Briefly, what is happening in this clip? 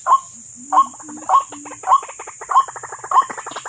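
White-breasted waterhens calling.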